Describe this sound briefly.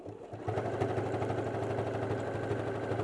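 Pfaff Passport 2.0 electric sewing machine stitching through layers of denim.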